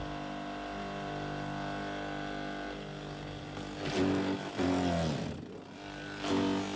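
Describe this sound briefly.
Garden shredder (wood chipper) running with a steady motor whine.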